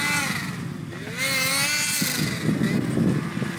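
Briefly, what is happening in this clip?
Turbocharged Ski-Doo Summit XRS 800 snowmobile two-stroke, fitted with a Garrett ball-bearing turbo, riding toward the listener, its engine pitch rising and falling as the throttle is worked.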